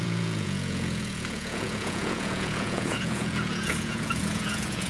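Old Land Rover engine running; its revs drop in the first second, then it runs steadily while the vehicle pulls slowly away towing another Land Rover on a rope.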